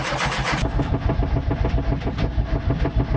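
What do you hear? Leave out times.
Starter motor cranking a freshly fitted 1.8T 20V four-cylinder engine with an even pulsing rhythm, in loud bursts with short breaks, on a first attempt to get it to show signs of life.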